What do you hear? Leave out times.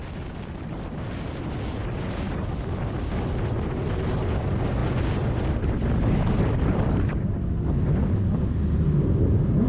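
Wind rushing over the microphone of an electric motorbike at freeway speed.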